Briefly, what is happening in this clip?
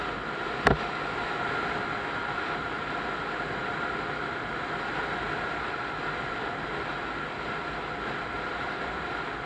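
Motorcycle riding at steady road speed: engine drone mixed with wind noise on the bike-mounted camera.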